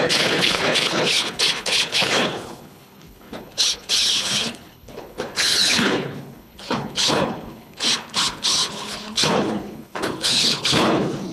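Cordless drill/driver running in a series of short bursts with a rising and falling whine, driving Phillips screws back into the steel rear panel of a gas range.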